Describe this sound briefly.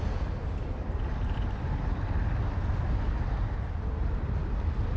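Steady outdoor city ambience: an even low rumble with a fainter hiss above it and no distinct events standing out.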